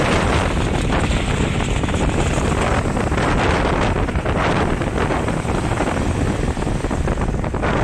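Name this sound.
ocean waves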